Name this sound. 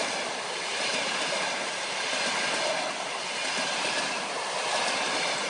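passenger train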